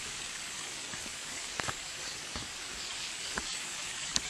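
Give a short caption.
Steady rushing of a creek and small waterfall, with a few scattered sharp taps of footsteps on the trail.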